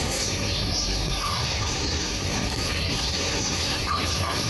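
Scattered short bird chirps over a steady outdoor background hiss.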